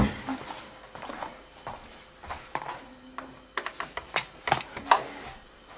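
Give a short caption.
Scattered clicks and light metallic knocks of a hand tool on the door hinge of a Bosch front-loading washing machine as the hinge screws are undone and the door is taken off.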